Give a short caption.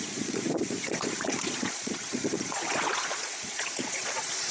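Kayak paddle strokes: water splashing and dripping off the blades in short, irregular bursts, over a steady high hiss.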